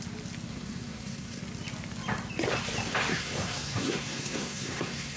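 Thick taro-greens mash frying with a low sizzle in a metal wok. From about two seconds in, a spatula scrapes and stirs it around the pan in a run of short strokes.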